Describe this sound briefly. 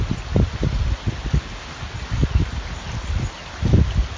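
A shallow mountain stream flowing steadily over rocks.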